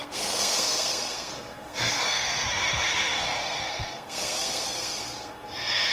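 A woman breathing slowly and audibly through the nose while holding a yoga backbend: about four soft, drawn-out breaths in and out, each lasting one to two seconds.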